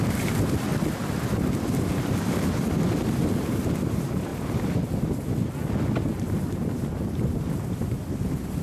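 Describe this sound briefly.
Wind rushing over the microphone together with skis scraping and running over packed snow on a downhill run.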